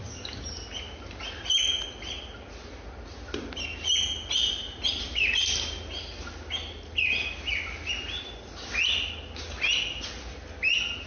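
Ducklings peeping: short, high, mostly falling calls repeated irregularly, starting about one and a half seconds in.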